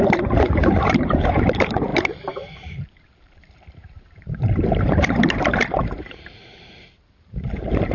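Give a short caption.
Scuba diver breathing through a regulator underwater.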